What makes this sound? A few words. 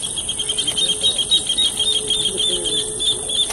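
bird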